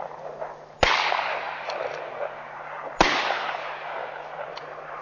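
Two shotgun shots about two seconds apart, each very loud and followed by a long fading echo.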